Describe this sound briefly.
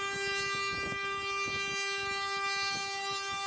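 A steady outdoor rushing noise.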